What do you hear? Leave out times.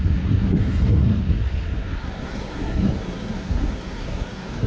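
Wind buffeting the microphone of a handheld action camera.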